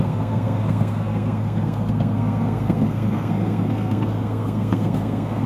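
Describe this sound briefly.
Miniature railway train running steadily along 10¼-inch gauge track, heard from its rear coach: a continuous rumble and rattle of the coaches on the rails with a steady low hum.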